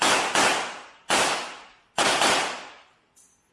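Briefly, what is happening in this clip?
Handgun shots fired by a competitor moving through a practical-shooting course: about a dozen loud cracks, many in quick pairs, each trailing off in echo.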